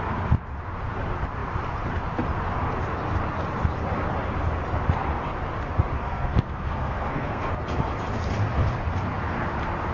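Steady outdoor background noise on a car forecourt, an even hiss-like haze, with a few faint knocks now and then.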